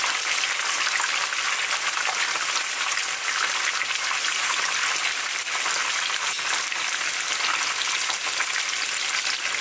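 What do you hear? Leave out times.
Chicken pieces frying in hot oil in a pan, a steady, dense sizzle.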